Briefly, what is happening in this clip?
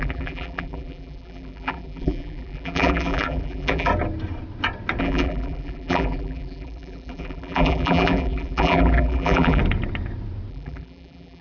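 Blue jay pecking and tugging at in-shell peanuts in a wire-mesh feeder right by the microphone: uneven bursts of sharp clicks, knocks and rattles of shells against the metal mesh.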